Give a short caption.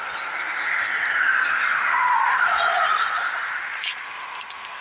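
A road vehicle passing over the concrete overpass above.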